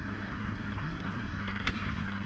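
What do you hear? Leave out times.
A steady low mechanical hum with a fine, rapid pulse, like an engine running at idle, with a few faint ticks over it.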